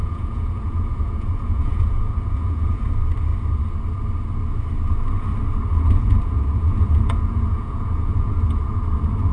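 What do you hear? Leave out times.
Car interior noise while driving slowly: a steady low rumble of the engine and tyres on the road, heard from inside the cabin.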